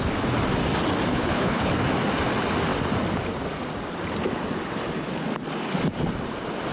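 Rough sea surf washing and breaking over boulders in a steady rush, with wind buffeting the microphone.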